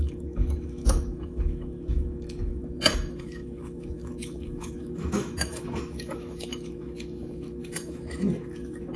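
A toddler chewing a mouthful of curry rice, with a few sharp clinks of metal cutlery against the bowl, the loudest about two and a half seconds in.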